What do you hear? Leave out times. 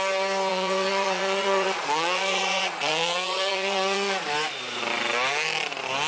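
Small 100cc ATV engine with a CVT (Dr.Pulley HiT clutch and SR1512 sliding rollers) revving up and down repeatedly as the quad accelerates and slows.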